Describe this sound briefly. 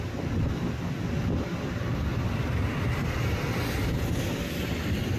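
Low, steady rumble of distant jet airliner engines across the airfield, mixed with gusts of wind buffeting the microphone.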